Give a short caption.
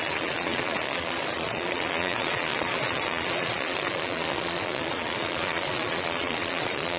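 River rapids rushing steadily over rocks.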